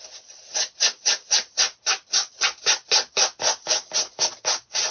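Emery board rubbed back and forth along a paper edge: quick, even scraping strokes, about four a second, starting about a second in. The sanding wears away the excess paper along the edge so it comes off cleanly.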